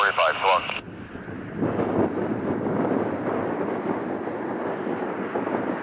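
Twin-engine jet airliner on final approach: a steady rumble of its engines that swells about one and a half seconds in and holds.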